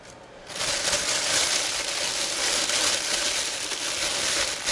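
Clear plastic bag crinkling and rustling steadily as hands work it around a football helmet, starting about a second in.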